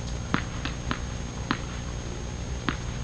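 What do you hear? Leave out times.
Sharp knocks of tennis balls bouncing and being hit on a hard indoor court, about nine in all.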